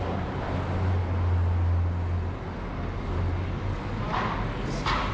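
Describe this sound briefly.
Wind noise on a handlebar-mounted action camera's microphone as a BMX bike rolls slowly along a city sidewalk, over a steady low rumble of street traffic.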